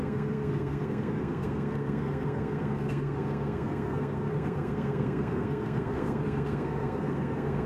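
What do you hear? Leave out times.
Steady cabin drone inside an Airbus A320-214, from its CFM56 engines and airflow.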